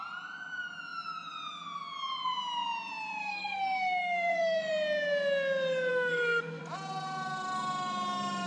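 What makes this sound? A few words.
siren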